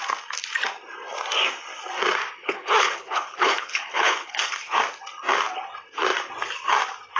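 Close-miked chewing of frozen shaved ice coated in matcha powder: crunching in the mouth. A dense run of crunches eases off about a second in, then steady crunching chews follow at about two a second.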